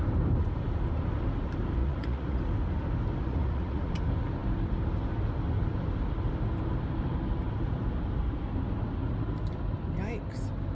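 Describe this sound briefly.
Steady road and engine noise heard from inside a car's cabin while it drives at highway speed, a continuous low rumble.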